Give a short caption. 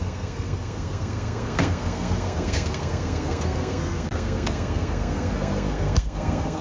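Scattered clicks and knocks of hand tools and plastic parts as a car's AC blower housing is unfastened and taken down from under the dashboard, over a steady low hum.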